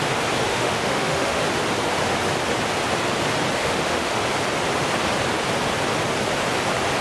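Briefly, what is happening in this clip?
Forest stream cascading over boulders in a small white-water fall, a steady, even rushing and splashing.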